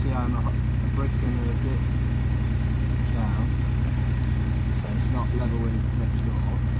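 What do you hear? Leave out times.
Mini excavator's diesel engine running loud and steady while digging.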